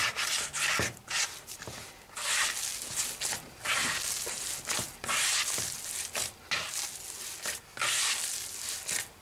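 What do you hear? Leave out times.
Hands kneading soft, oily yogurt dough in a large bowl: repeated squishing and rubbing strokes, one after another.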